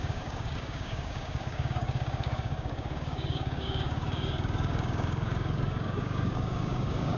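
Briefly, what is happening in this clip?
Motorcycle engine running steadily, a low even throb.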